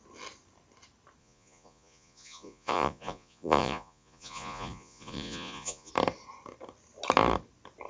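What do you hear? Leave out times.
A man chewing mouthfuls of rice in tomato sauce close to the microphone: faint, irregular chewing noises with a few louder short sounds scattered throughout.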